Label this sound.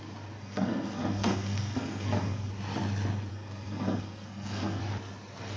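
spatula stirring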